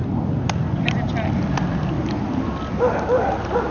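A steady low rumble of wheels rolling over rough asphalt, with a few light clicks.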